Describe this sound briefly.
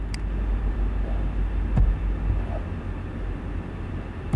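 Steady low background rumble.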